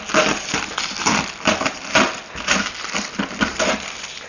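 Packing tape being ripped by hand from a cardboard box, with the cardboard crackling and scraping in a string of short, irregular tears.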